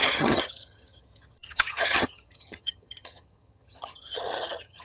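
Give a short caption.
Close-miked eating sounds: people chewing and crunching on spicy noodles, prawns and raw vegetables, with irregular short clicks and bursts of mouth noise.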